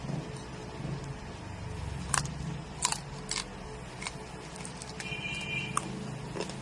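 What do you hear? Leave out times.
A person chewing a last mouthful of food, with soft clicks and crunches now and then.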